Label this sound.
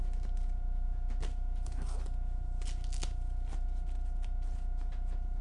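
wrapping sheet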